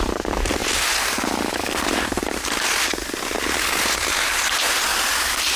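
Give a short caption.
Cross-country skis sliding and scraping over firm, crusted spring snow.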